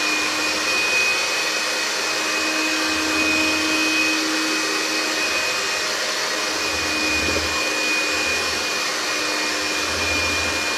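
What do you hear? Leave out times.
Corded electric hand mixer running steadily, its beaters whisking cream in a plastic bowl, with a steady whine over the whirr.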